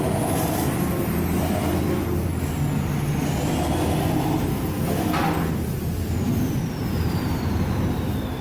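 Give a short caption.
The ship's twin 540 hp Yuchai marine diesel engines running under way, a steady low drone.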